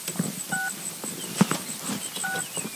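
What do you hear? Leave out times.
Birds calling.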